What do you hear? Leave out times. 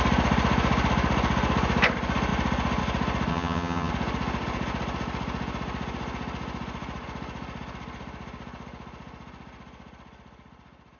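The Kohler gasoline engine of a Woodland Mills HM126 band sawmill running steadily without cutting.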